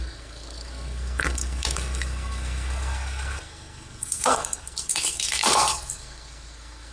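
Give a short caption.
Car tyre rolling over and crushing brittle objects on concrete.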